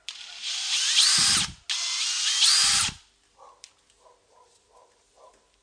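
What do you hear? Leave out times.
Bosch GSR 18V-60 C cordless drill/driver's brushless motor run in about six short bursts. The whine climbs in pitch as the trigger is squeezed further and stops sharply when it is released.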